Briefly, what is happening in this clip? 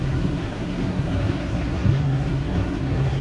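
1978 Islander Bahama 30's inboard engine running at a steady speed under way, a low hum over wind and water noise.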